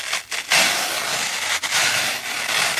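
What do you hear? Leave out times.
Two dry foam kitchen sponges with scouring-pad backs rubbed against each other by hand.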